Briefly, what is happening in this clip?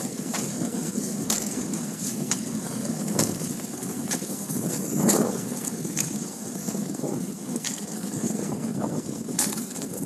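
Thin river ice crunching and crackling against a kayak's hull as the boat pushes through it: a steady rough grinding with many sharp cracks.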